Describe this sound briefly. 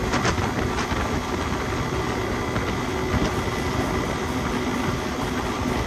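Motorcycle cruising at motorway speed: a steady rush of wind over the microphone, mixed with engine and road noise.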